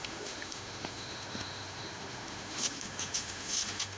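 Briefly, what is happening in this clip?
Pet rabbits rustling and scratching about on gravel and dry grass.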